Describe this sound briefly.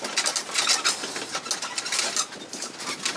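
Ride in an open-sided tourist road train: the carriage rattles and clatters over the street, with many sharp clicks over the steady noise of the train on the move.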